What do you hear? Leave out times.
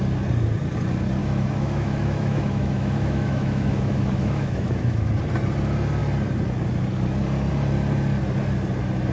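ATV engine running steadily while under way, its pitch wavering a little as speed changes.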